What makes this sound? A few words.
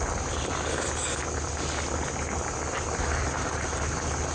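boiling stew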